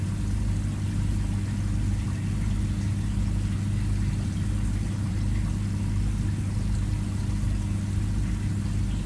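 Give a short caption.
Aquarium filter pump humming steadily, with a faint wash of moving water.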